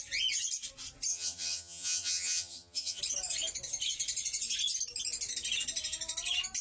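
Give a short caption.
Caged lovebirds and parakeets chattering, with a constant run of rapid, high-pitched squawks and chirps.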